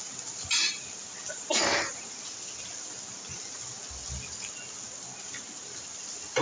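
A metal spoon clatters twice on metal cookware about a second apart, the second knock longer. Near the end there are two shorter knocks and scraping as a spatula stirs a thick chilli-garlic mixture in a frying pan, over a faint steady hiss.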